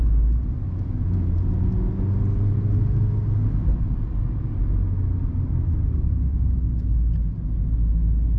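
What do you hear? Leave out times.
Mazda Roadster (ND MX-5) four-cylinder engine driving a winding mountain road, its pitch rising several times as it accelerates out of bends and dropping back between, over steady road and wind noise in the open cockpit.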